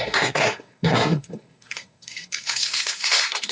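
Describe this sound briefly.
Hockey card box and card packs being torn open and handled.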